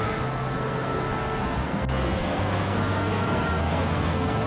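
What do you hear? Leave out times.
Surf breaking and washing over a flat rock shelf: a steady rushing of waves and foaming water.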